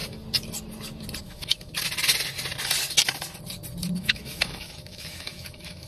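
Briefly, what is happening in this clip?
Close-miked eating sounds of crispy fried fast food: crunchy bites and chewing, heard as many scattered sharp clicks over a steady low hum.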